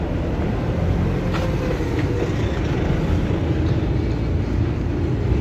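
Steady low rumble of outdoor street noise.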